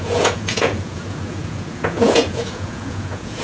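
Chalk drawing on a blackboard along a set square: several short scratchy strokes, with a low steady hum underneath.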